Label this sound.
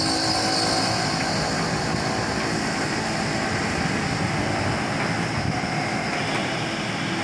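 wind and rain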